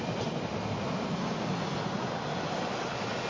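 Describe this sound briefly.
Class 66 diesel locomotive passing with an intermodal container freight train.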